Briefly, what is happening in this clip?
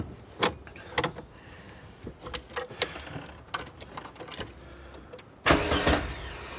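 Scattered clicks and a few short rattling bursts.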